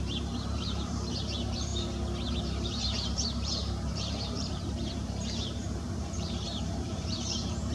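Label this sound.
songbird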